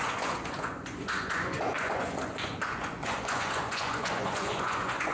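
Scattered applause from a small audience, individual claps standing out irregularly.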